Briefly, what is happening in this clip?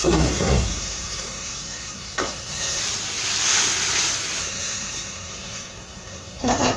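Boiled masoor dal poured into a kadai of hot oil and fried whole spices for the tadka.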